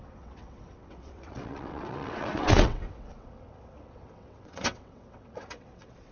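A van's sliding door rolling along its track and shutting with a loud thud about two and a half seconds in, followed by a few light clicks.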